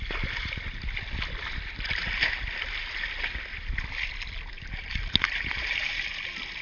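Lake water splashing and sloshing against an action camera held at the water's surface as its wearer moves through the water, with a few sharp knocks, the loudest a little past the middle.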